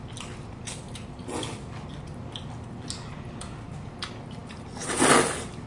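People chewing and slurping noodles, with soft mouth clicks and smacks, then one loud slurp of noodles about five seconds in.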